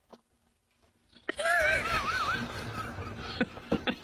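A person laughing in a high, wavering voice, trailing off, followed by a few short sharp clicks near the end.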